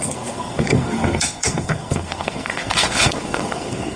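Sharp clicks and light rattles from handling a three-way floor lamp as its shade is settled and its switch is turned. Near the end a faint, steady high tone comes in as the lamp lights.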